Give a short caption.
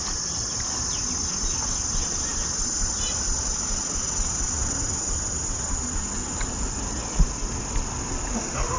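A steady, high-pitched insect chorus over a low rumble.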